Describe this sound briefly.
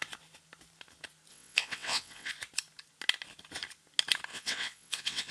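A small plastic brush scratching and prying pressed highlighter powder out of its plastic compact, the powder crumbling in rapid clicky scrapes that come in runs.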